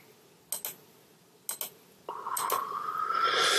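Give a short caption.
Computer clicking.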